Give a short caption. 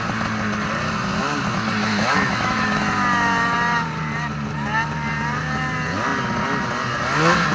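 Snowmobile engine running hard through deep powder, its revs rising and falling as the throttle is worked.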